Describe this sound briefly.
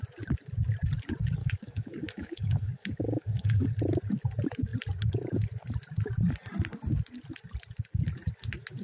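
Underwater sound picked up by a camera moving over a coral reef: an irregular, muffled low rumbling and sloshing of water, with many scattered sharp clicks throughout.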